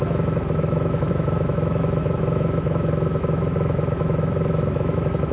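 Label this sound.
motorcycle engine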